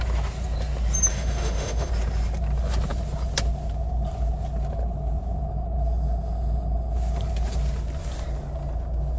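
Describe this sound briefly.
Lada Niva 1.7i's four-cylinder petrol engine running steadily, heard as a low drone from inside the cabin, with a few sharp clicks from the interior.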